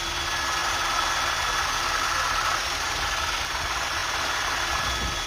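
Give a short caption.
Steady engine and rotor drone heard from inside a helicopter cabin.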